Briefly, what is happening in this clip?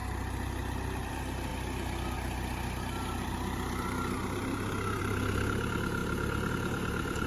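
Farm tractor's diesel engine running as the tractor drives back and forth over a pile of chopped corn silage to pack it down.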